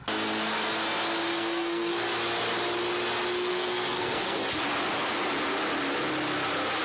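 Car engine running at high revs on a chassis dynamometer: a loud, steady drone that starts abruptly just after the beginning and holds its level throughout.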